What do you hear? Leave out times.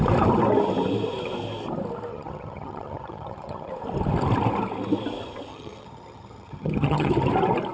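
Scuba diver's regulator breathing heard underwater.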